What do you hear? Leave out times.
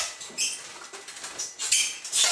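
A built-in wall oven's sheet-metal casing being worked out of its cabinet opening and carried off: an irregular series of scrapes, creaks and metal rattles.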